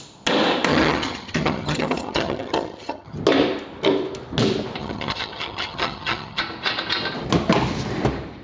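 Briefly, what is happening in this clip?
Metal clanks and knocks of hand tools working on a gas-engine-driven air compressor unit as it is taken off a service truck bed.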